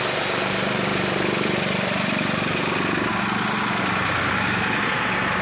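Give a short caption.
Tractor-driven chaff cutter working under load: the Farmtrac tractor's diesel engine runs steadily while the cutter chops dry stalks and blows out the chaff, a loud, unbroken mechanical din.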